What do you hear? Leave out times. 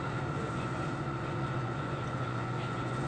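Series 85 diesel railcar running steadily at speed: a constant low engine drone with a steady whine above it, mixed with wheel-on-rail running noise, heard from the front of the car.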